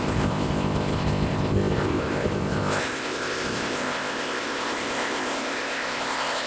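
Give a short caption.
1965 Pontiac GTO drag car's engine running loudly.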